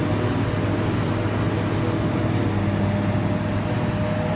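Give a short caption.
CLAAS Jaguar self-propelled forage harvester running under load, its engine and chopping and blowing gear making a continuous sound with several steady tones as it chops grass and blows it from the spout.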